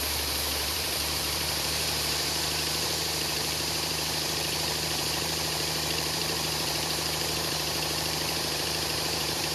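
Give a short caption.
Band sawmill running with a steady low hum, its blade cutting lengthwise through a suar wood log.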